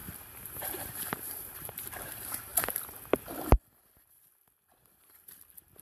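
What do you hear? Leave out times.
Knee-high rubber boots sloshing and squelching step by step through mud and shallow water, with dry marsh grass brushing against them.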